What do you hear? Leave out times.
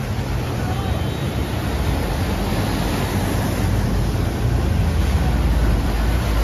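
Motor vehicles driving through deep floodwater: engines running under a steady wash of water surging and splashing around the wheels.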